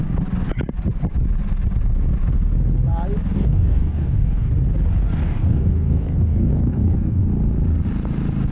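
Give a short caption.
Motorcycle ride through traffic: loud wind rumble on the microphone over the bike's running engine and surrounding traffic.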